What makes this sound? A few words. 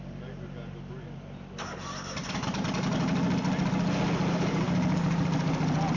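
tractor engine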